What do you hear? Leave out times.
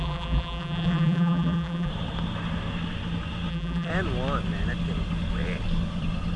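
Drag race cars' engines rumbling at the line.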